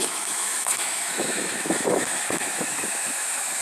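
Outdoor street ambience: a steady hiss with a few short, soft knocks and scuffs scattered through it.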